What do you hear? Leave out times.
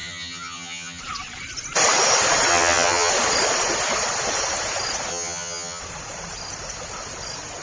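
Outdoor ambience of insects chirping.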